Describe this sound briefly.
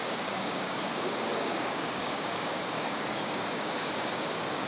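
Steady rushing of a shallow river flowing over a gravel bed.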